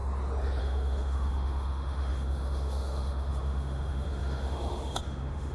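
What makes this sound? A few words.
engine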